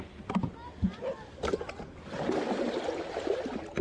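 Small waves washing onto the sand, with water splashing and sloshing as a plastic YETI bucket is dipped into the shallows to fill it near the end.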